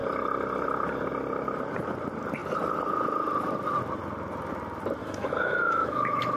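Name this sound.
motorcycle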